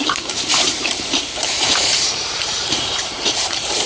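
Metal spoons scraping and clicking against a large wok while scooping egg fried rice, with chewing and mouth sounds of eating, over a steady hiss.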